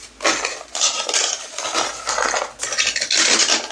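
Heavy paper fast-food bag crinkling and rustling in irregular bursts as it is handled, starting about half a second in.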